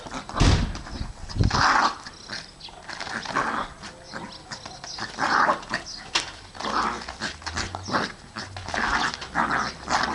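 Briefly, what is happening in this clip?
Small dog making short, repeated barks and whimpers as it plays with a ball.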